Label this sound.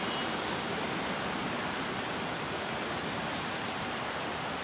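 jet engine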